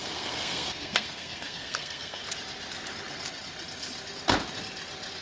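A car driving past on a wet road, its tyres hissing, dying down about half a second in. After that a quieter background hiss with a few sharp clicks, and a louder knock about four seconds in.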